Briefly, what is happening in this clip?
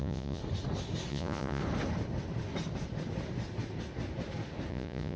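Passenger train running along the track, heard from aboard the coach: a steady rumble of the wheels with a rapid, even clickety-clack over the rail joints.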